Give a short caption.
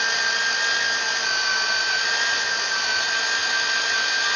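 Handheld portable band saw cutting through 1.5-inch square steel tube, a steady motor and blade whine whose pitch wavers slightly under load.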